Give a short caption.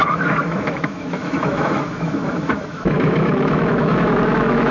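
Car engine noise from an early sound film: a car driven fast, its engine rising and falling in pitch, the sound changing abruptly several times with the cuts between shots.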